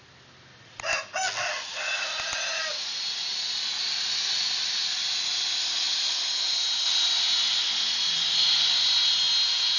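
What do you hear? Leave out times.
Electric rotary car polisher running with a steady high whine as it buffs compound into the paint of a car door.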